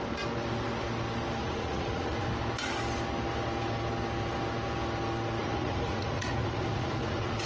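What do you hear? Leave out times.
A few scattered light knocks and clinks of kitchenware against a pan as pieces of lamb brain are put into the marinade.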